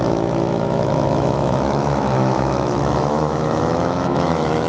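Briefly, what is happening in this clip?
Two pit bikes racing from a rolling start, their small engines revving hard and climbing through the gears as they approach and pass.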